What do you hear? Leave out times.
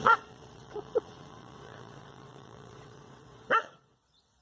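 A dog barking in short sharp bursts: a single bark.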